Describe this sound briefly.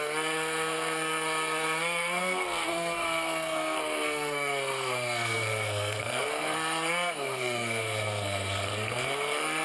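Minimoto's small two-stroke engine at racing speed, heard from on board.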